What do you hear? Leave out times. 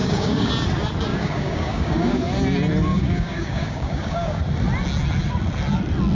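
A pack of small youth motocross bikes running and revving as they race around a dirt track.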